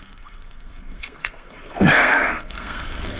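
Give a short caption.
Banax Hades Pro 2500DH spinning reel clicking in irregular runs while a hooked fish is fought.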